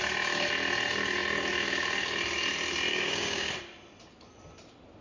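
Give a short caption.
Power impact wrench working on a monster truck's wheel: two brief blips.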